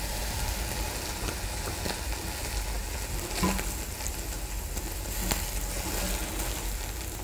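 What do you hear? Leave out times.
Beef rib meat sizzling on a mini brazier grill: a steady hiss with scattered small pops.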